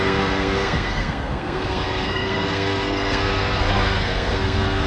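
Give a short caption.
Double-deck electric TER train running slowly, with its steady electric whine over the low rumble of its wheels on the track.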